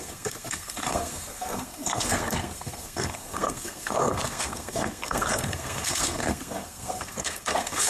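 Dog chewing and gnawing on a bone, a dense run of irregular clicks and scrapes.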